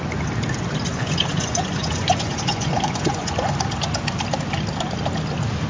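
Coffee poured from a small pot into a steel mug: a faint trickle with small splashing ticks.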